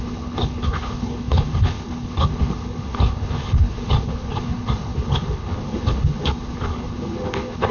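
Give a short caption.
Bread dough being kneaded by hand in a glass bowl.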